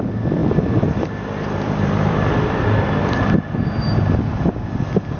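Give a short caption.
Helicopter turbine running.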